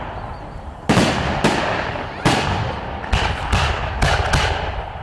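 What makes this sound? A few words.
fireworks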